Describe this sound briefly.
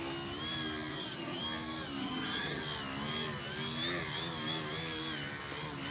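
Electric motor and propeller of a small foam 3D RC plane (Twisted Hobbies Crack Yak) whining. Its pitch rises and falls constantly with the throttle as the plane hovers and manoeuvres. A steady high chirring of night insects runs behind it.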